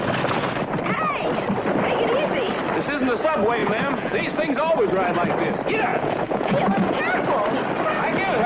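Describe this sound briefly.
A team of horses pulling a stagecoach at speed: a steady, loud rumble of hoofbeats and wheels.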